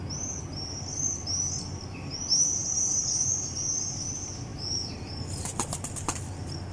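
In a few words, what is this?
swift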